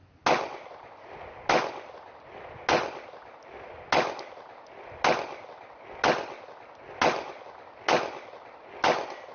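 Ten 9mm pistol shots from a Polymer80 Glock 26 subcompact build with a Rock Slide USA slide and barrel, fired one at a time about a second apart and coming a little quicker toward the end, each with an echoing tail.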